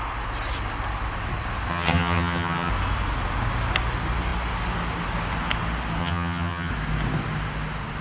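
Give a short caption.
Skatepark sounds: a few sharp clacks of skateboards striking the concrete.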